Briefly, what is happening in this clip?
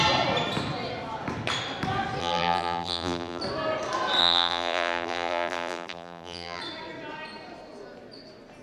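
Basketball game sounds echoing in a gymnasium: a ball bouncing on the hardwood court with a haze of players' and spectators' voices.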